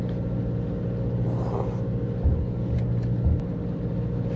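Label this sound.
boat engine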